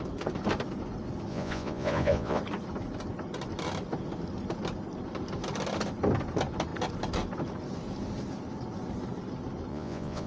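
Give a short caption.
A small fishing boat's engine running steadily while a heavy crab pot is hauled up on its line over the side.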